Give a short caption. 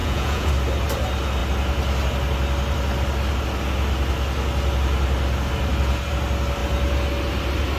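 Fishing boat's engine running, a steady low drone.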